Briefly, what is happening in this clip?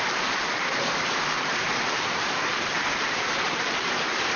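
Audience applauding steadily.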